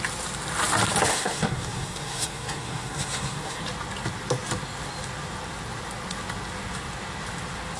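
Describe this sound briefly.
Wooden poles knocking now and then as they are handled against a log teepee frame.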